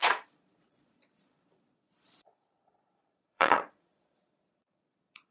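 Tableware handling sounds: two quick brushing strokes near the start, then a white ceramic soup bowl set against the table about three and a half seconds in, which is the loudest sound. Near the end comes a faint tiny click as a wooden spoon touches the bowl.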